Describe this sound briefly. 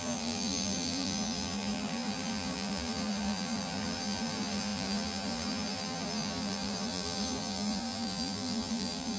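Small Solar gas turbine engine of the International Harvester HT-340 turbine tractor, running with a jet whine.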